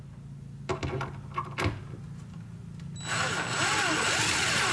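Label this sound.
cordless drill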